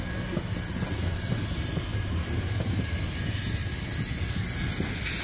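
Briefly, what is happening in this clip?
Polson Logging Co. #2, a small steam locomotive, passes slowly with its coach, with a steady hiss.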